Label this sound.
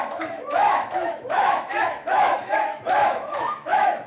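crowd chanting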